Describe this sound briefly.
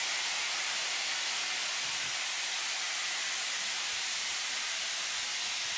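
Bulleid West Country class 4-6-2 steam locomotive 34027 'Taw Valley' blowing off steam.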